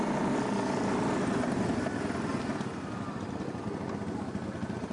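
ATV engine running under way, a steady dense rumble of fast firing pulses that eases off slightly about three seconds in.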